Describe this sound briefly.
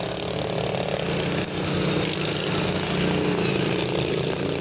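Several racing riding lawn mowers with their small engines running hard as they lap a track. The combined engine note wavers up and down in pitch and level as the machines throttle and pass.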